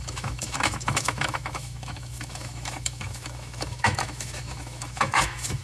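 Scattered small clicks and rustles of wires and a thick cord being handled at a hot tub's control pack, with a few sharper clicks in the last two seconds.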